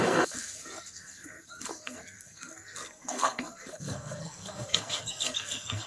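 Mostly quiet, with faint scattered clicks and scrapes in the second half: a wooden spoon stirring a curry in a clay pot.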